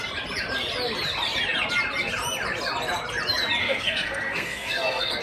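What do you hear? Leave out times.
Many caged white-rumped shamas (murai batu) singing at once in competition, a dense unbroken mix of overlapping whistles and chirps.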